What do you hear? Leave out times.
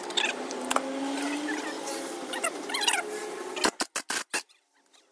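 A steady low machine rumble, slowly growing louder, with a few sharp metal knocks.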